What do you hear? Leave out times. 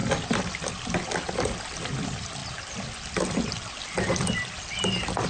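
Hands handling toys in a sensory bin: irregular rustles and light knocks of plastic toy animals, rocks and water beads being moved about, in two busy spells with quieter gaps between.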